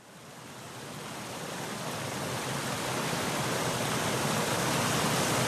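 Stream water rushing over rocks and small cascades, a steady rush that fades in from silence and keeps growing louder.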